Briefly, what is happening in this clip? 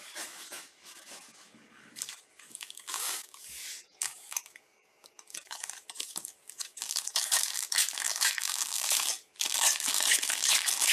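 Foil wrappers of Topps Chrome soccer card packs crinkling as the packs are handled and stacked, in irregular rustling bursts.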